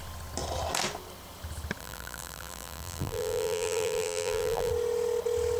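A loud click about half a second in, then a steady single-pitched telephone line tone from the handset's earpiece, starting about halfway through and holding for several seconds while a call is being placed.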